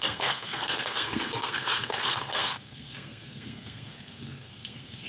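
A spoon stirring curd and sugar in a steel bowl: quick wet scraping and clicking, which stops about two and a half seconds in, leaving only faint low noise.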